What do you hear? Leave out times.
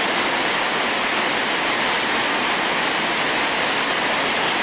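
Whitewater rapids of a steep mountain river rushing among boulders: a steady, unbroken wash of water noise.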